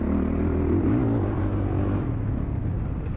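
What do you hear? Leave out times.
Honda CRF450R 2021 single-cylinder four-stroke motocross engine revving up and down as the rider accelerates and backs off around a dirt track.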